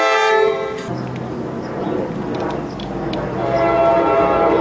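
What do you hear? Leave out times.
Horn of a Metro-North push-pull train hauled by GP40FH-2 #4905: four loud blasts for the grade crossing as the train approaches.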